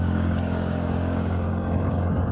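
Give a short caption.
Motorcycle engine running steadily while riding, with road and wind noise around it.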